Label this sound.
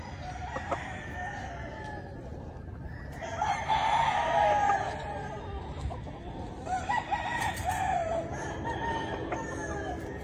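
rooster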